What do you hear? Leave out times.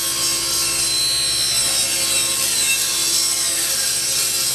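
Table saw motor starting up with a quickly rising whine.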